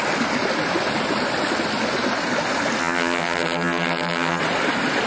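A stream pouring over a dam of sticks and branches, rushing and splashing in a steady, unbroken stream of noise.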